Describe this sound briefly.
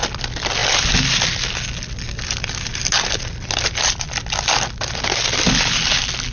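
Foil trading-card packs crinkling and tearing as they are handled and ripped open, with irregular sharp crackles throughout.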